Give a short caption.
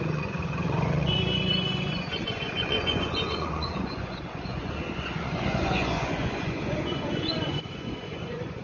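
Motorcycle engine running while riding through street traffic, with road and traffic noise throughout.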